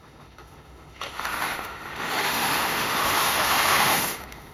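Dry elbow macaroni poured from a cardboard box into a pot of boiling water: a short rattle about a second in, then a loud, steady rattling pour that stops suddenly near the end.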